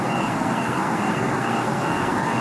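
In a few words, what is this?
cricket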